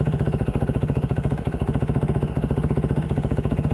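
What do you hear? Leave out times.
Yamaha dirt bike engine running at a steady, even pace as it is ridden over rough ground.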